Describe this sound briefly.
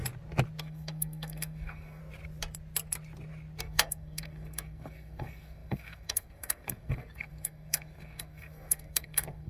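Adjustable wrench clicking and clinking on the metal fitting of a 7.3 IDI diesel fuel injector, re-set and turned again in short strokes because the slightly bent part binds on the threads as it is tightened down. A steady low hum runs underneath.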